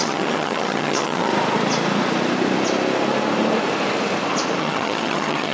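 Steady outdoor background noise with short, high chirps about once a second, six or so in all.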